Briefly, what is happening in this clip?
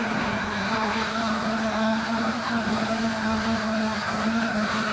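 FreeX Skyview quadcopter's motors and propellers running in flight, heard through the camera on the craft itself. The steady whine wavers up and down in pitch as the throttle changes while it climbs.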